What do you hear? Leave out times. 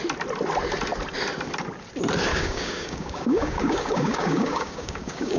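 Splashing of a hooked carp thrashing at the water's surface as it is played on the rod, in several irregular bursts.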